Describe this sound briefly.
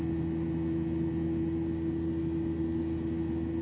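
Steady cabin drone of a Boeing 737-800 heard from a window seat: the CFM56-7B jet engines and rushing air make a loud, even rumble with a few steady hum tones on top, unchanging throughout.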